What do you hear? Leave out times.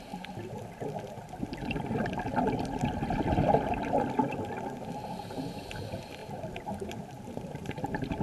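Scuba breathing underwater.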